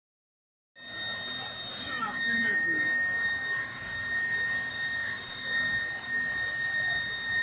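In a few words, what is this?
alarm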